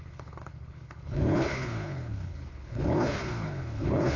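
Small motorcycle engine idling, then revved three times with the throttle, each rev rising quickly in pitch and sinking slowly back to idle.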